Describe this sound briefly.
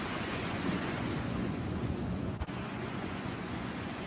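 Ocean surf breaking and washing in over the shallows.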